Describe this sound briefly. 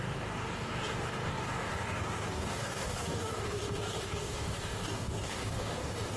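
Small motor scooter engine running as the scooter rides up and slows to a stop, its note falling in pitch as it slows.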